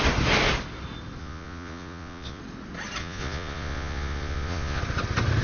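Wind noise from riding at speed, cut off abruptly about half a second in. After that a motorcycle engine idles with a fast, even low pulsing that grows louder toward the end, with a few light clicks.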